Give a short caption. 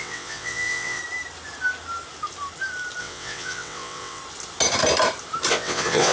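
A person whistling a slow, wandering tune one note at a time, while dishes and cutlery clatter as they are washed.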